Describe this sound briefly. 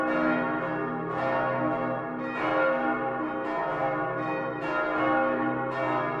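Full peal of five swinging church bells, cast in 1947 by Albert Junker of Brilon and tuned to D♭, E♭, F, A♭ and B♭, heard close up in the belfry. Their strokes fall unevenly and overlap over a continuous ringing hum.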